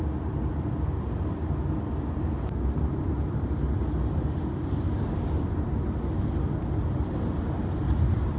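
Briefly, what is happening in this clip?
Steady low road and engine rumble heard from inside a moving car's cabin.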